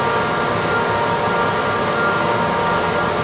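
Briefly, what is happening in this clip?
Steady machinery noise.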